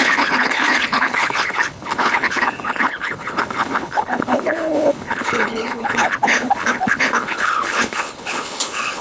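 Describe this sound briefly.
A flock of chickens clucking and calling close by, mixed with many short taps and clicks as the birds peck at the ground next to the microphone.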